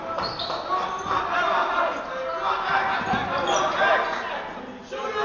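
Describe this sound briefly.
Basketball dribbled on a hardwood gym floor during live play, with players and spectators calling out indistinctly. The sounds echo through a large gymnasium.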